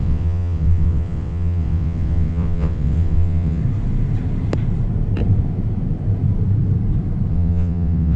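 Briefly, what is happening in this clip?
Inside a high-speed passenger elevator car as it climbs: the steady low rumble of the ride, with a few faint clicks.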